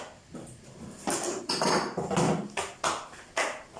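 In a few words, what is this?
rolling pin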